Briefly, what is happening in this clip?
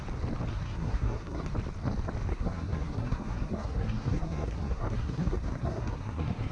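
Wind buffeting the action camera's microphone with a heavy rumble, over the crunch and constant small rattles of a Specialized Diverge gravel bike's tyres rolling fast on a gravel road.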